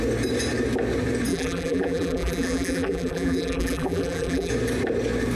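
Officer walking with an Axon Body 2 body camera: the uniform rubs steadily against the camera's microphone, with small clicks of gear and footsteps about twice a second.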